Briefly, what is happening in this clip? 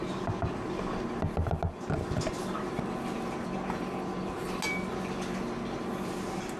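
Kitchen clatter: utensils, containers and a stainless-steel mixing bowl clinking and knocking in quick runs of sharp clicks.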